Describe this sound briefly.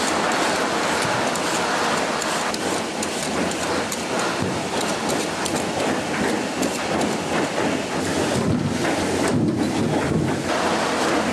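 Knives trimming Korean radishes on plastic cutting boards, with frequent sharp knocks and clatter throughout, over a steady wash of food-processing machinery noise.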